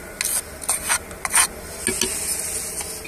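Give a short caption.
Wooden spoon scraping ground paste out of a wooden mortar into a clay pot: soft scrapes broken by sharp wooden knocks.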